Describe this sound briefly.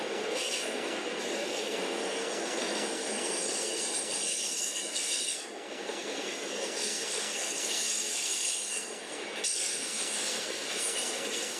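Freight locomotive's air horn sounding as it passes close by.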